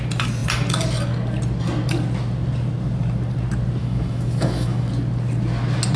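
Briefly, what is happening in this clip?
A metal spoon clinking now and then against a small stainless steel bowl as soup is scooped and eaten.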